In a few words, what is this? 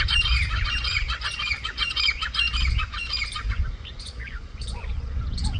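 francolin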